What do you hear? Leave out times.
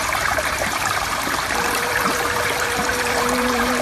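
Honeybee buzzing, a steady hum that comes and goes.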